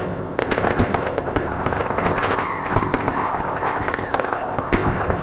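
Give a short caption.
Aerial fireworks display: shells bursting in quick succession, many sharp bangs over a continuous rumble.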